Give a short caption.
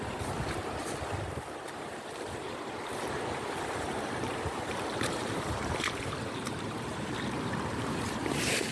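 Steady rushing noise of flowing floodwater and wind.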